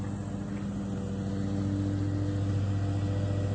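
Riding lawn mower's engine running at a steady pitch as it cuts tall grass.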